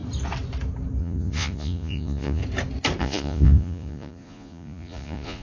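A door being opened and shut, with scattered clicks and knocks over a steady low hum and one heavy thump a little over halfway through.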